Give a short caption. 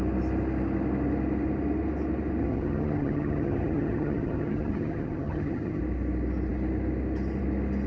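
Inside a moving Mercedes-Benz Citaro Facelift city bus: a steady low drone from the diesel engine and drivetrain, with road and tyre noise.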